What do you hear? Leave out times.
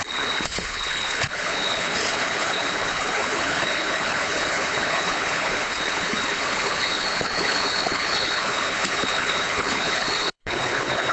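Steady rushing of a river over rocks.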